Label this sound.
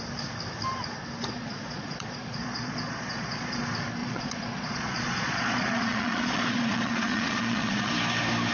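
insect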